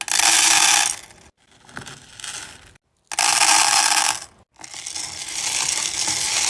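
Hard wax beads pouring from a metal scoop into the empty stainless steel pot of a wax warmer, rattling against the metal. There are two pours of about a second each, then a longer, quieter stretch of rattling.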